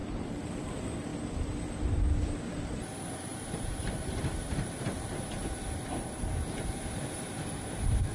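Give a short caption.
Steady high-pitched whine from a parked jet airliner.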